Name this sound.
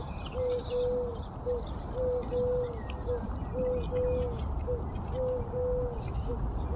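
bird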